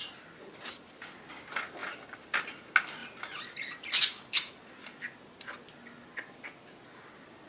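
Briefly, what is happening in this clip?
Cockatiels and budgies giving a string of short squawks and chirps.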